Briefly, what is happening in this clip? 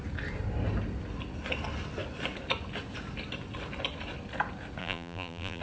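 Close-miked chewing of a mouthful of salmon burger, with many small mouth clicks and smacks scattered irregularly throughout.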